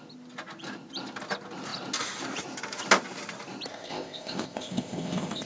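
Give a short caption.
Newly hatched chicks peeping in an incubator, short high rising peeps over and over. Eggshell pieces are handled and rustle.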